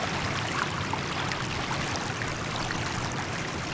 Soundscapes > Nature
waves in the bay - 12.25
Small waves lap against the shore of the Los Osos bay in the evening.
estuary, field-recording, water, waves